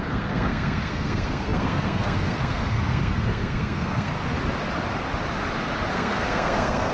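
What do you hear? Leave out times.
Street traffic, with cars passing along a city road, mixed with wind rumbling on the microphone.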